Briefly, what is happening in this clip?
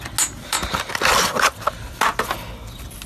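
Scattered sharp clicks and knocks of hand-handling of tools and the pressure washer's plastic parts, about eight in all.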